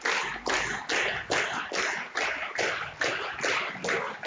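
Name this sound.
applause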